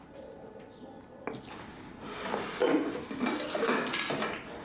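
Clatter of dishes and cutlery on a table, starting about one and a half seconds in and loudest around the third and fourth seconds, with several sharp clinks.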